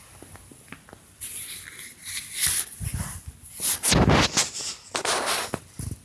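Rustling and knocking, with a loud thump about halfway through.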